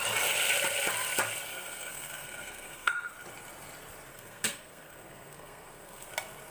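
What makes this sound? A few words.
tadka sizzle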